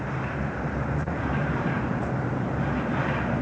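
Steady low outdoor rumble with a faint hum, slightly swelling about three seconds in.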